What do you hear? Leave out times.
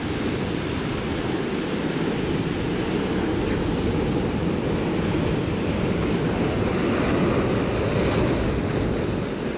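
Ocean surf breaking and washing over jetty rocks, with wind buffeting the microphone; a steady, dense noise that is heaviest in the low end.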